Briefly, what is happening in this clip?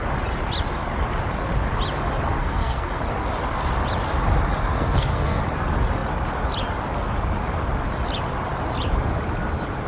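Steady low rumble of wind on an outdoor microphone.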